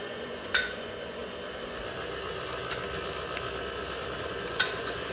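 KitchenAid tilt-head stand mixer running at slow speed, its beater turning a thick mix of butter, condensed milk and powdered sugar in a stainless steel bowl: a steady motor hum with a few light clicks.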